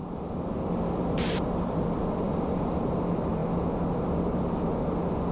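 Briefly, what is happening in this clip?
Steady flight-deck noise of a Boeing 737-800 in cruise.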